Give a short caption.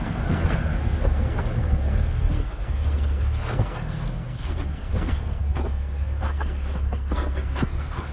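Mitsubishi Pajero 4's 3.2-litre four-cylinder diesel engine running at low revs as the SUV creeps through deep snow.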